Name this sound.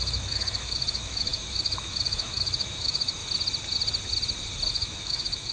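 cricket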